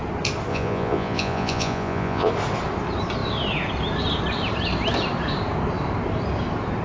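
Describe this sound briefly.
Small metallic clicks and clinks of a screwdriver and screws as the carburetor's mounting screws on a Lawn-Boy mower are started and driven in.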